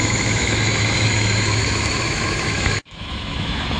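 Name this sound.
ambience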